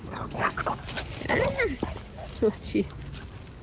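Two Boston terriers play-wrestling, giving a string of short growls and yips.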